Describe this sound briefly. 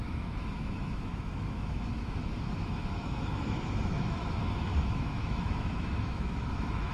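Steady wind and road noise on a camera riding on a moving motorcycle.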